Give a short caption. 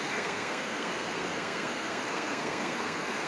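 Shallow river water rushing steadily over and between the stones of a low hand-built rock wall.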